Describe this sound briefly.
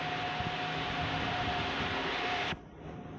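Loud, steady rush of industrial air and machinery noise inside a spinning mill, with a steady tone running through it.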